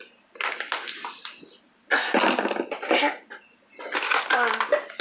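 A boy's voice speaking in short, broken stretches, with handling noise from ingredient containers and bags: brief sharp rustles and knocks, the loudest about two seconds in.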